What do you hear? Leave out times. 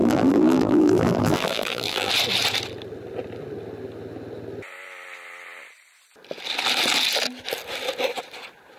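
Lifan GY-5 enduro motorcycle running hard over a bumpy forest track, its engine revving up in short bursts.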